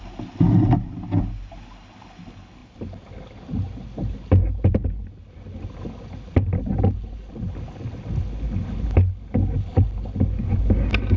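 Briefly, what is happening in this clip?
Fast water of a rapid rushing around a canoe as it is poled upstream, with low rumbling wind buffeting on the microphone and frequent short knocks.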